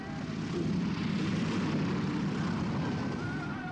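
Propeller aeroplane engine coming in low, its noise swelling over the first second and then staying loud before easing slightly near the end. Faint voices cry out at the start and near the end.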